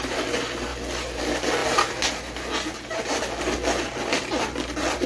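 Latex modelling balloons squeaking and rubbing against each other as they are twisted and pinched by hand, in irregular short bursts.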